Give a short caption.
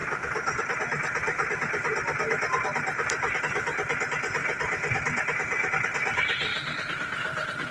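A vehicle's engine running steadily at idle.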